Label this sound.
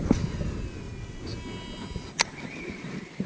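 footsteps in grass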